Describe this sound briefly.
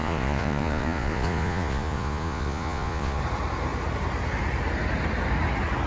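A pickup truck's engine idling steadily, a low, even rumble.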